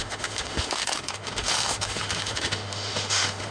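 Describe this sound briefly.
Paper pattern pieces and brown drafting paper rustling and crinkling as they are handled and folded on a table, in irregular bursts with short pauses between.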